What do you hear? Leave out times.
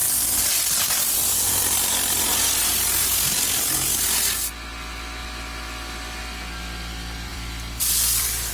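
Motorised car-detailing equipment running steadily under a loud hiss.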